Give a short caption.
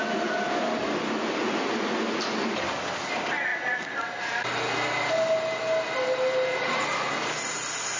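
New York City subway train running through a station.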